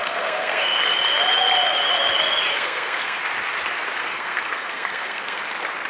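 Audience applauding, swelling to its loudest about one and a half seconds in and then slowly easing. A held high whistle runs over the clapping from about a half to two and a half seconds in, with a few cheers under it.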